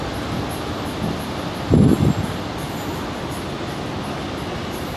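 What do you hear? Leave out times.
Steady street traffic noise that slowly fades.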